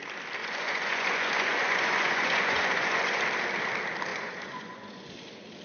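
Audience applauding, building over the first second, holding, then dying away about five seconds in.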